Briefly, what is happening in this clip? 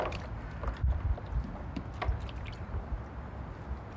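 A cat's paw slapping at the water in a plastic paddling pool.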